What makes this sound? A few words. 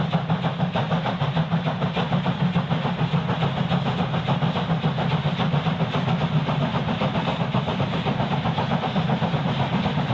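steam locomotive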